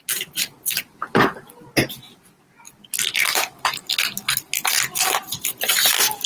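Clear plastic wrap being picked at and pulled off a book, crinkling and crackling. At first it gives a few separate crackles, then from about halfway through a dense run of crackling that grows louder toward the end.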